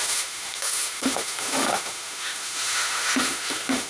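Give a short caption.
Cooked rice being scraped out of one pot into a stainless steel pan: irregular scrapes and knocks of metal cookware and utensil.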